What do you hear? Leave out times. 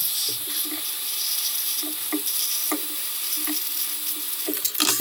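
Hot air rework gun blowing onto a small circuit board to dry it after an alcohol cleaning: a steady airy hiss with a faint thin whine from its fan.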